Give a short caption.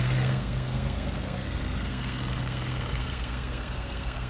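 Engines of slow-moving parade vehicles, a police SUV and a vintage tractor, running as they pass.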